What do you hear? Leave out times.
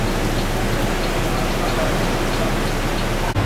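Heavy tropical rain drumming on a bus's windscreen and roof, a steady hiss of water heard from inside the cab.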